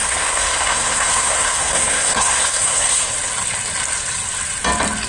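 Beef with ginger-garlic paste and yogurt frying in hot ghee in a large pot, a steady sizzle as it is stirred. A spoon clinks sharply against the pot twice, about two and a half and five seconds in.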